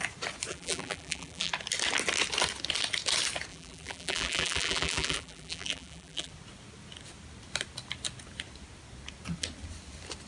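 Clear plastic bag crinkling as it is handled and opened: scattered crackles, a busier stretch about one and a half to three and a half seconds in, the loudest burst around four and a half seconds in, then a few light crackles.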